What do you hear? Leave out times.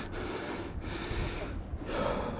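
A hiker's heavy huffing and puffing through a face mask, a quick, even run of breaths, from the hard exertion of climbing very steep stair steps.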